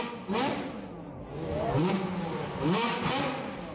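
Ferrari V8 supercar engine revved in short, sharp blips, about five in four seconds, each rising quickly in pitch and dropping back.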